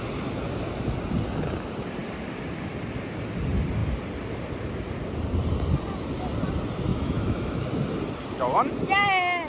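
Small waves washing in over a sandy beach, a steady rush of surf with wind buffeting the microphone in low gusts. Near the end a child's excited voice rises in pitch.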